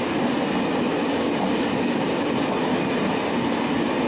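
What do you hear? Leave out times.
Passenger train of single-deck coaches running past on the near track.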